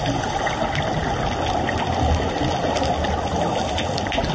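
Underwater ambience on a coral reef: a steady low rumble with scattered faint clicks, swelling briefly about two seconds in.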